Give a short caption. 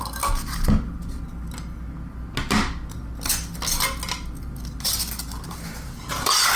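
Trading cards and their packaging being handled on a glass counter: scattered sharp taps and clicks as cards are set down, and rustling and tearing of the pack wrapper.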